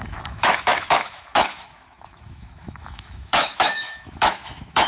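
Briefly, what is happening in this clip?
Pistol fired in quick strings of two or three shots.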